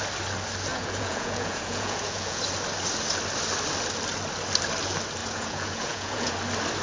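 Sea washing against a rocky shoreline, a steady wash of noise, with a low steady hum underneath and a few faint crackles of a plastic rubbish bag being handled.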